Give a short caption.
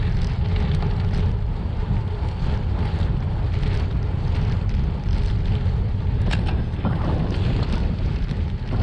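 Wind buffeting the microphone and the rumble of a gravel bike rolling over a rough, rocky trail, with frequent short knocks and rattles from the bike jolting over bumps.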